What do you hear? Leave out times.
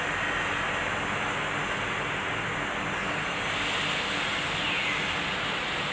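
Plywood double sizer edge-trimming saw machine running with a steady mechanical drone and hum of motors and saws.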